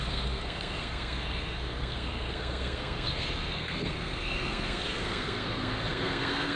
In the street, Birds singing, Traffic Sound